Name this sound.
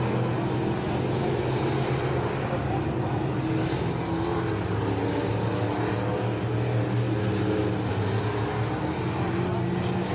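race car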